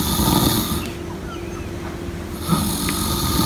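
A sleeping person snoring softly: two drawn-out snores with a quiet pause between them.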